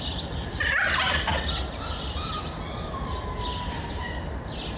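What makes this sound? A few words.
rooster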